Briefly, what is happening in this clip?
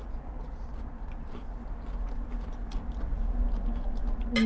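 Close-miked eating: chewing and crunching of lettuce-wrapped burgers, with small clicks of a fork against a plate.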